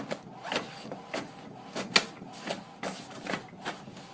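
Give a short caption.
Printer running and feeding paper.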